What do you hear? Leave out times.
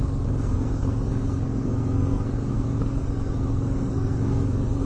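Harley-Davidson Dyna's V-twin engine running at a steady cruise, holding one pitch throughout, with wind and road noise, heard from a microphone mounted on the motorcycle.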